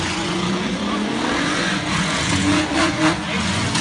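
Several demolition derby cars' engines revving at once, their pitches rising and falling over one another. A few sharp bangs come about three seconds in.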